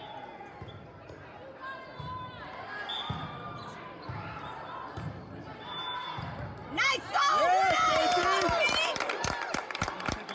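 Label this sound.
cheering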